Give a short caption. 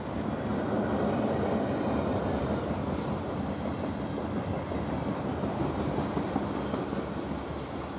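Freight train cars rolling past, their wheels clicking rapidly and steadily over the rail joints with a continuous rumble.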